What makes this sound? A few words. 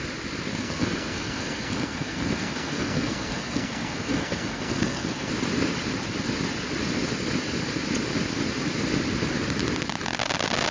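fireworks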